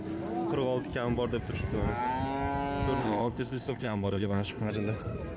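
A calf mooing: one long call about one and a half seconds in that rises and then falls in pitch, lasting about a second and a half.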